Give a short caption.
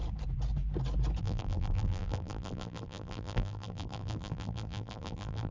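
Rapid, evenly spaced clicking of a tool turning a subframe bushing bolt over a low hum, tightening the bolt to draw a new subframe bushing up into place.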